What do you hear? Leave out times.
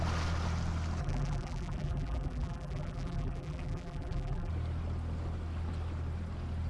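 A small boat's motor running at a steady speed, a constant low hum.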